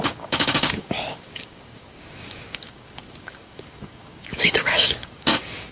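Mouth sounds of someone chewing a chocolate peanut butter egg with closed lips: a quick run of wet clicks in the first second and a few breathy smacks about five seconds in, near silence between.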